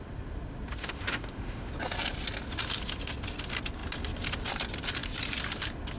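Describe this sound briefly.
Steady low rumble inside a car cabin.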